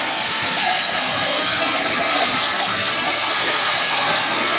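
Large waterfall: a steady, unbroken rush of water crashing down onto rock.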